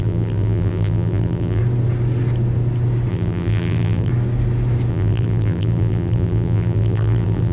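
A steady low hum throughout, with faint scrubbing of a Scotch-Brite abrasive pad on the stripped copper cable end, cleaning oxidation off the conductors. A few light clicks are heard as the cable and pad are handled.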